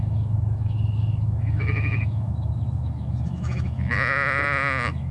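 Sheep bleating: two short, higher calls in the first two seconds, then one loud bleat of about a second with a wavering pitch a little past the middle.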